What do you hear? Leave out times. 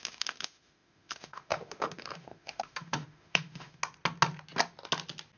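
Small clear plastic zip bags crinkling, with hard plastic containers clicking and tweezers and a spoon scraping through dry hamster snacks. The crinkling and clicking come in dense clusters with brief pauses.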